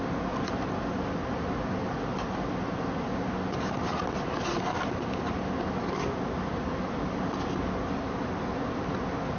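Fingers shifting their grip on a small cardboard box: a few light clicks and a short cluster of crackly rustles about three and a half to four and a half seconds in, over a steady background hiss.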